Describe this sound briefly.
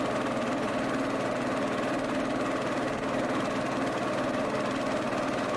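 A boat engine running steadily at constant speed, an even drone with a few steady tones.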